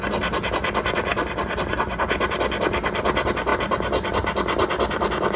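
A coin scraping the coating off a scratch-off lottery ticket in quick, even back-and-forth strokes.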